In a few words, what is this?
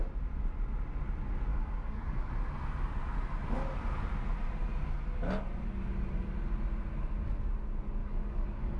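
car engine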